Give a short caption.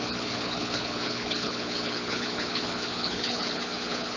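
Aquarium filter and pump running: steady splashing and bubbling of water with a low steady motor hum underneath.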